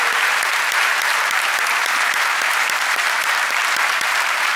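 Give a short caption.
A large audience applauding steadily.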